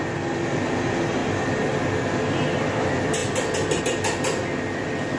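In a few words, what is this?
kitchen machinery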